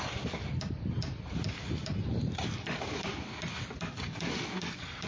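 Small metal shovel scraping and clinking through a wet concrete mix of broken brick chips and cement, with irregular sharp clicks about three times a second over a low scraping.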